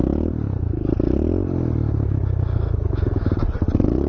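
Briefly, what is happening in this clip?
2015 SSR 125cc pit bike's single-cylinder four-stroke engine being ridden, the revs rising and falling several times as the throttle is opened and eased off.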